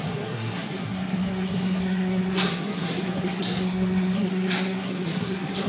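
Small double-drum asphalt roller's engine running with a steady hum, muffled through window glass. A few short sharp clicks come about a second apart.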